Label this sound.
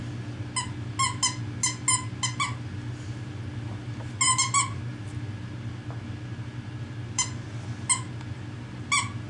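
squeaky toy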